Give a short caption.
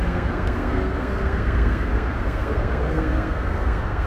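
Steady rumble of distant road traffic, with a few faint passing engine tones in it.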